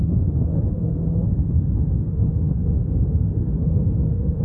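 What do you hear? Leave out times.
Riding motorcycle: wind rushing over the helmet-mounted microphone, with the engine's hum underneath, its pitch drifting slowly up and down.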